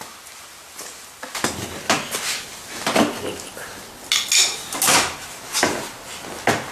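Handling noise: a run of irregular knocks and clunks with some scraping, about eight over five seconds, as a person gets down on a concrete floor and sets down a hand tool.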